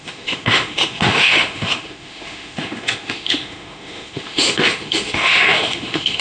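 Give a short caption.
Close-up mouth sounds of eating fried instant noodles: slurping, chewing and lip smacks, in irregular sharp clicks. A fork clinks and scrapes on the plate as he gathers more noodles.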